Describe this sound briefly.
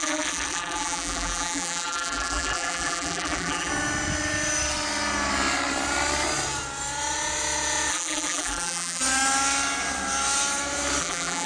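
Align T-Rex 600 nitro RC helicopter in flight, its glow engine and rotor blades running with the pitch rising and falling again and again as it manoeuvres.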